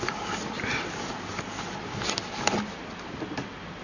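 Handling noise: a few light clicks and knocks over low room noise, the loudest a little over two seconds in, followed by another shortly after.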